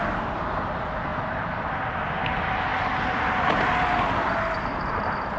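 Steady road traffic passing on the bridge roadway, with a faint tyre whine that swells and fades as cars go by, and low wind rumble on the microphone.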